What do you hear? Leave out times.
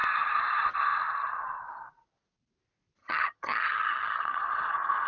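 A person making three long, breathy, drawn-out vocal sounds without words.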